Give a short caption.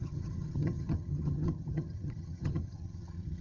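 Bicycle ridden over a rough cyclocross course, heard close up as a steady low rumble with many scattered rattles and knocks from the bike.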